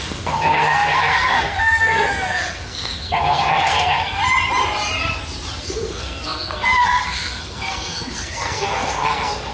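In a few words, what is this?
fowl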